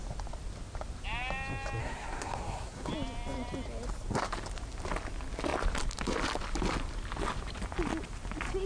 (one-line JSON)
{"title": "Shetland Islands, UK - Sheep grazing on Sumburgh Head, accompanied by seabirds and tourists", "date": "2013-07-31 20:30:00", "description": "Sumburgh Head is very popular with walkers, as you can quite easily see Puffins around there, and occasionally Whales are spotted from the viewpoints around the cliffs. It is an extraordinarily beautiful place, bordered on all sides with steep rock edifices, and on the grassland all around the car park, sheep are grazing. I am not sure that these sheep are actually grown for wool; they looked like meaty little Suffolk sheep rather than Shetland sheep grown for wool, but as is often the case in Shetland where you are never more than 3 miles from the coastline, there is a wonderful mix of grazing and pastoral sounds with maritime and seaside sounds. At this moment, a lamb was quite insistently baa-ing, very close to me on the path. As I stood very still, listening and recording with my trusty EDIROL R-09, a family passed me on the path, and several birds (I think perhaps even some oyster catchers?) flew by overhead.", "latitude": "59.86", "longitude": "-1.27", "altitude": "16", "timezone": "Europe/London"}